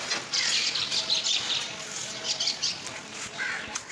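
Birds chirping in short, scattered calls, with two sharp clicks in the first half second.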